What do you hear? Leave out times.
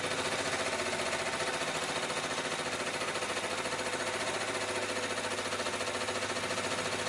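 Ricoma embroidery machine stitching at speed, a fast, even needle pulse over a motor hum, steady throughout as it sews the placement outline of a lettering design.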